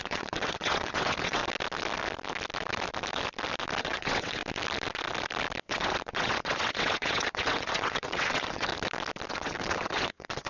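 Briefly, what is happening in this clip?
Harsh crackling static, thick with clicks and broken by a few brief dropouts, in place of the preacher's voice. It is noise from a recording fault, not a sound in the room.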